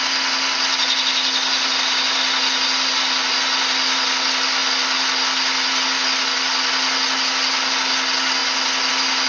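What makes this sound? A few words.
lathe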